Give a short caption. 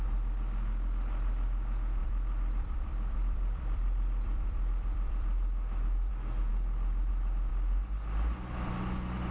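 John Deere 4955 tractor's six-cylinder turbo diesel engine running steadily, heard from inside the cab.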